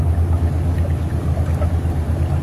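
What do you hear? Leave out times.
A steady low machine hum, with a few faint clicks and scrapes of a wooden stir stick against a metal paint can as gold powder is mixed into sanding sealer.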